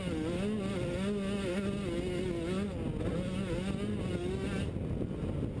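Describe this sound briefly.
Yamaha YZ125 two-stroke single-cylinder motocross engine racing, its revs rising and falling constantly as the rider works the throttle through the track, heard from a helmet-mounted camera.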